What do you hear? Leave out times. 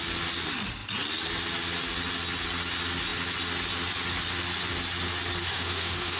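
Tefal MasterChop electric chopper's motor running steadily at speed, blending yogurt, milk, water and salt into frothy ayran.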